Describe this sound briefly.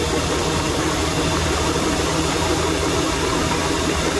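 Suzuki Bandit 600 motorcycle's inline-four engine running steadily while riding along, with wind noise rushing over the phone's microphone.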